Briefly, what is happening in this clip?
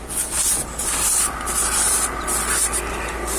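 Paintbrush scratching and dabbing over cement-soaked cloth as it coats it with cement slurry, in a series of faint, short strokes.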